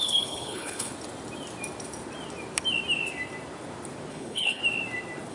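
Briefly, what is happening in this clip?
A bird calling over and over.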